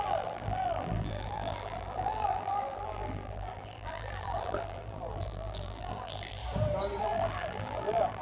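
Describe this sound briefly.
Basketball dribbled on a hardwood gym floor, bouncing repeatedly, with short sharp knocks scattered through. Voices of spectators and players chatter and call out throughout, echoing in the gymnasium.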